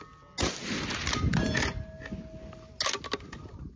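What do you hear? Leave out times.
Sharp clicks and knocks of a bolt-action precision rifle being handled on a rock rest.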